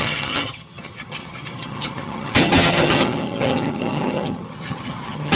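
Aluminium ladder and aluminium scaffold tower frames scraping and clattering against each other and the van's floor as they are pulled out of the back of a van. Loud metal clatters come at the start, about two and a half seconds in and near the end.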